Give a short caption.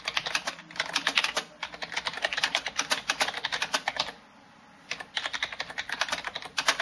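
Fast typing on an external computer keyboard: quick runs of keystroke clicks broken by brief pauses.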